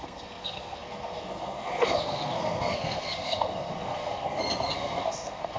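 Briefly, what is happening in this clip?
Elephants sloshing and splashing in a waterhole.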